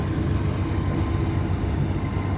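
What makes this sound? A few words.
boat engine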